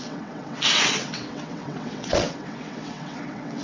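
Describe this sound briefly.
Handling noise from a cordless impact wrench being turned over in the hands: a few light clicks and a brief rustle.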